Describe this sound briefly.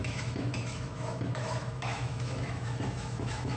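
Metal spoon stirring and scraping a thick cornstarch gravy in a non-stick frying pan, with irregular clinks of the spoon against the pan.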